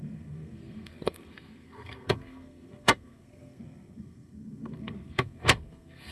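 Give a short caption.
Hyundai Elantra N glovebox being opened and shut: a handful of sharp plastic clicks and knocks from the latch and lid.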